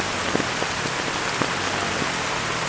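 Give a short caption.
Heavy rain falling steadily, with a few sharper drops striking close by. A faint pitched hum under the rain.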